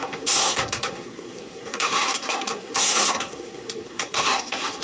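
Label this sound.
cordless drill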